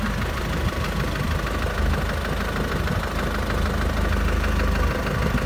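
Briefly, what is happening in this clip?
Diesel SUV engine idling steadily: a low rumble with a fine, rapid ticking clatter over it.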